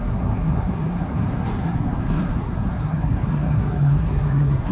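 Autosan Sancity 12 LF city bus under way, heard from inside the passenger cabin: a steady low engine and drivetrain hum with road noise, swelling slightly about four seconds in.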